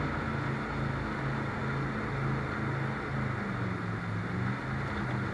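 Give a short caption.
Jet boat engine running at speed under a constant rush of water and wind.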